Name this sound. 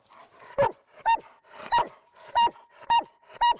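dog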